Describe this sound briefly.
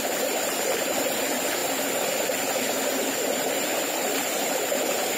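Small rocky forest stream trickling over stones into a pool: a steady, even rush of water. A thin, steady high whine sits above it.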